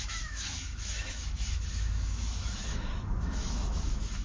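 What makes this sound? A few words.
rag rubbing wood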